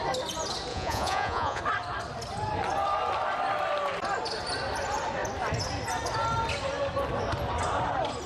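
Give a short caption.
A basketball bouncing on a hardwood gym floor during play, with players' voices calling out, heard in a large indoor sports hall.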